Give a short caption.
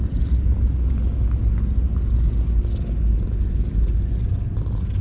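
Calico cat purring steadily as she is petted.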